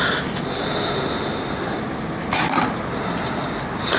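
A clear plastic spoon knocking against a plastic tub of embossing powder: a short double tap about two and a half seconds in, otherwise only faint room noise.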